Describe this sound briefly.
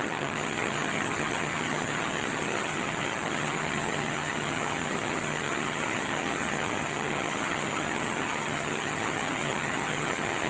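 Fast river rushing steadily over rocks and rapids.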